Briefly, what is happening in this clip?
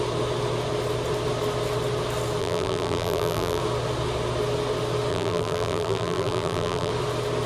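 A steady machine hum at one unchanging pitch, a low drone with a higher tone above it.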